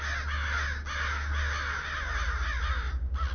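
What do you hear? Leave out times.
Several crows cawing, harsh calls overlapping almost without pause, over a steady low hum.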